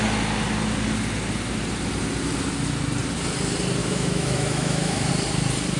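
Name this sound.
motor vehicle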